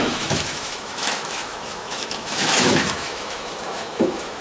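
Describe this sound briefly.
Dry corn husks and cobs rustling and crinkling as they are handled and bagged, in several separate bouts.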